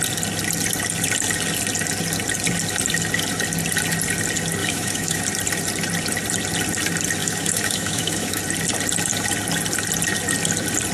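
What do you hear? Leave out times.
Aquarium water bubbling steadily: air from an air stone rising and breaking at the surface with many small pops, over a faint low hum.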